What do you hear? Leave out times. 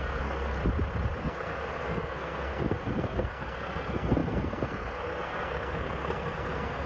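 TYM 5835R compact tractor's diesel engine idling steadily.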